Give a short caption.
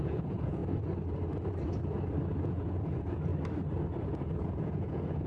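Airbus A319 cabin noise from a seat by the wing: the steady drone of the jet engines and rushing air, with a few constant hum tones.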